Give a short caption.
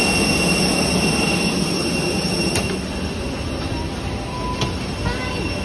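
Airport people-mover train running, a steady rumble with a high electric whine.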